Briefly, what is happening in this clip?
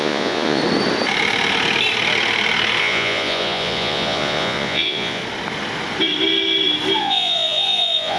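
Steady rushing outdoor background noise with indistinct voices.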